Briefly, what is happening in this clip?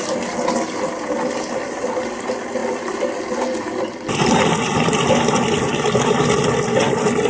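Water from a hand pump pouring into a steel pail, loud and steady.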